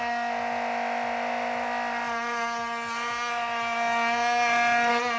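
Oscillating multi-tool running steadily, its blade cutting through 110 mm plastic soil pipe, a steady whine that gets a little louder about three and a half seconds in.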